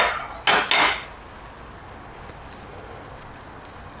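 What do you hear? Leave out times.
Chef's knife chopping mint leaves on a wooden chopping board.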